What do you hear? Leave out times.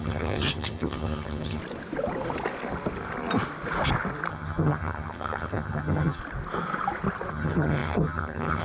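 Kayak paddling: a double-bladed paddle dipping and splashing again and again, with water sloshing against a plastic sit-on-top kayak's hull.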